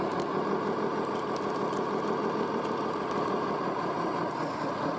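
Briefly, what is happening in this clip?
Radio-controlled scale wheel loader and articulated dump truck models running with a steady engine-like hum that rises and falls.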